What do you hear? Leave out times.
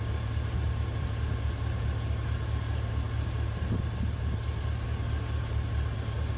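Pickup truck's warmed-up gasoline engine idling steadily with a constant low hum. It is running under a combustion-leak test whose fluid stays blue, showing no sign of a head gasket leak.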